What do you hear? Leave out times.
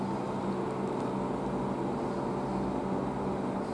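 A steady low machine hum with several fixed low tones.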